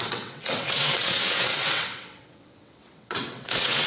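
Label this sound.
power tool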